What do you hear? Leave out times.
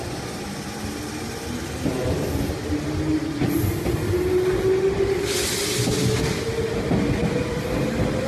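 Meitetsu limited-express electric train (1030/1230 series Panorama Super with an 1800 series) pulling away from the station. Its traction motors whine, rising in pitch as it gathers speed without wheel slip, while the wheels clack over the rail joints as the cars pass.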